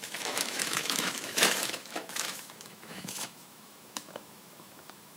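Plastic courier mailer bag crinkling as it is handled and turned over, loudest about one and a half seconds in, then a few faint ticks.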